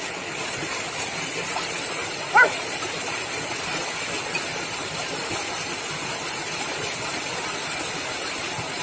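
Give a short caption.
Long-coat German Shepherd barking in quick runs.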